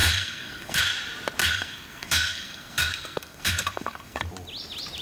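Wooden baton striking the spine of an ESEE-5 knife set in a piece of oak firewood: six sharp knocks, about two-thirds of a second apart, each with a short ring, as the blade is batoned through and splits the log.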